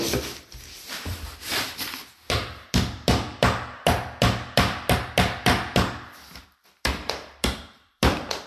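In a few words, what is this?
hammer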